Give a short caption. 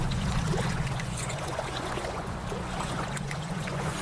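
Steady wash of ocean surf.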